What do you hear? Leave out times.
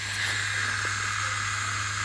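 Rotary tattoo machine running steadily at 7.5 volts with a 5-round-liner cartridge needle: a constant buzz with a hiss over it.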